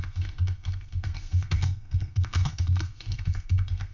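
Typing on a computer keyboard: a quick, irregular run of key clicks, about four or five keystrokes a second, each with a low thud.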